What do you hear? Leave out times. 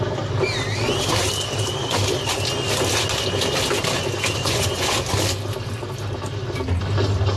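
Samsung front-loading washing machine drum turning a load of laundry in a drum overfilled with water.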